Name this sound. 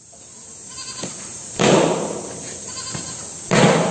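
boot stamp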